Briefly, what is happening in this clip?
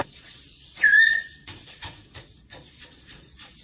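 Black-headed caique hopping around on a wooden dresser top, its feet tapping on the wood in quick, irregular clicks.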